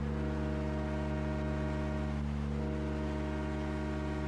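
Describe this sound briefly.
Dinamo Riga ice hockey goal horn.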